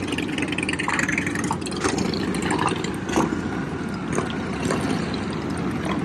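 Several motorcycle engines rumbling steadily at low speed, a deep continuous engine drone.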